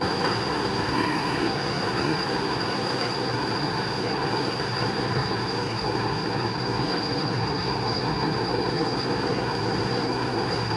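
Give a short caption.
Small cage-wheeled tractor's engine running steadily as it works a flooded rice paddy, with a steady high whine above it.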